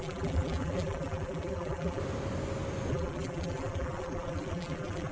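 Marine diesel engine running steadily in a tugboat's engine room: a loud, even drone with a steady whine over it.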